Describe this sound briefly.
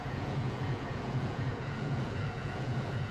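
Train running past a level crossing in two loud spells.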